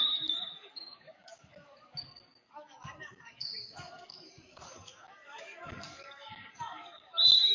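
A referee's whistle blows at the start of a volleyball rally, followed by several hits of the volleyball and short sneaker squeaks on the gym floor, with voices in the stands. Another loud whistle near the end stops the rally.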